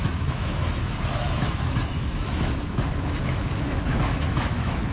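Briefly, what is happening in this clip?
Electric-hauled freight train rolling past close by: a steady rumble of the wagons, with their wheels clicking over the rail joints.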